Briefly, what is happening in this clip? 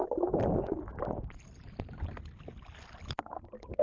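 Muffled underwater water noise heard through a submerged action camera's waterproof housing: a low rumble with surges of gurgling and irregular knocks as the camera moves through shallow sea water.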